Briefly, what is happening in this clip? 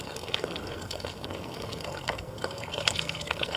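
Beef stock pouring from a carton into a large pot of thick stew: a faint, steady trickle and splash of liquid.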